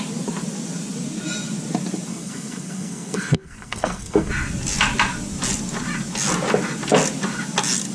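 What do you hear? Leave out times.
Irregular metallic clinks and taps of a hand wrench and tools working transmission bolts under the car, as a bolt is tightened up.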